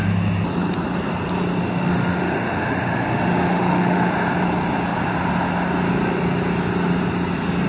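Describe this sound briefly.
A steady low engine hum.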